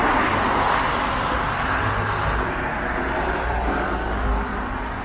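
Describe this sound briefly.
Road traffic on the street alongside.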